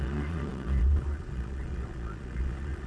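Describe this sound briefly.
Toyota Land Cruiser HZJ78 troopy's 1HZ straight-six diesel driving on a rough dirt track, heard from inside the cab as a deep rumble of engine and tyres.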